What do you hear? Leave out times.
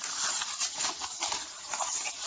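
Paper and tissue packaging rustling and crinkling as it is unfolded by hand.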